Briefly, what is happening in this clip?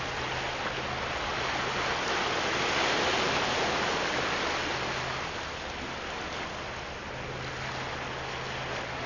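Small ocean waves washing in and breaking over seaweed-covered shore rocks.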